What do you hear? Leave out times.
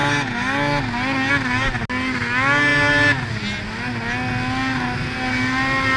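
Two-stroke snowmobile engine revving up and down under throttle, its pitch rising and falling over and over.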